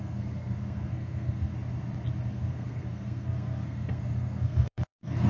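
Steady low hum with an even hiss: background noise on the narration track, cutting out to silence for a moment about five seconds in.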